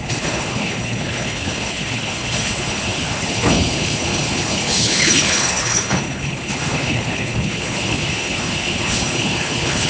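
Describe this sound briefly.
Holzma HPP 350 beam saw cutting plywood: steady machine noise from the saw and its extraction.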